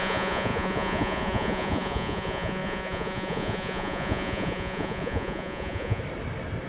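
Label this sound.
jet engine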